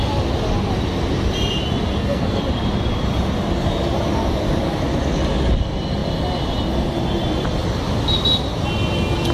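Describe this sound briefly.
Steady road traffic noise from passing vehicles, mixed with indistinct voices.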